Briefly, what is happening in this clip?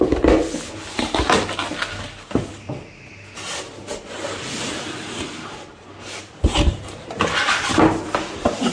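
Paperboard packaging handled with gloved hands: cardboard flaps rubbing, scraping and tapping, with many short sharp clicks scattered through.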